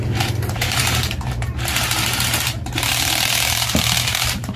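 Remote-controlled toy fighting robot's small motor and plastic gears whirring with a fast ratcheting clatter as the remote's buttons are pressed. It comes in three bursts of about a second or more each, with short breaks between.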